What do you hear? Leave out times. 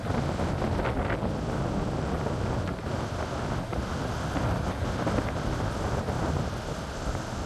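Storm wind buffeting the microphone over heavy surf breaking on a beach: a loud, unbroken rush of wind and waves.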